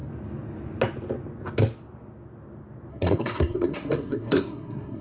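Glass kitchen containers being handled on a countertop: a sharp knock about one and a half seconds in, then a run of clicks and taps as a glass bottle is set aside and a clip-lidded glass jar is taken up and opened.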